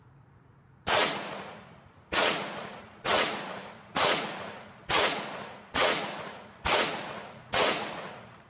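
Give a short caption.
Palmetto State Armory PTAC AR-15 rifle in 5.56/.223 fired semi-automatically.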